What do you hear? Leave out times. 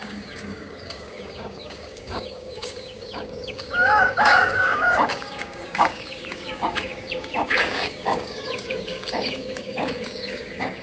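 Outdoor animal calls.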